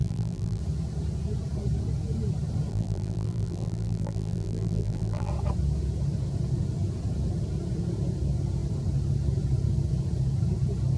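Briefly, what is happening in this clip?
A steady low rumble.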